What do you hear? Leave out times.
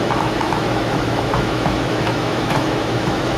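Small scattered clicks and ticks of a screwdriver backing screws out of a Toshiba L635 laptop's plastic bottom case.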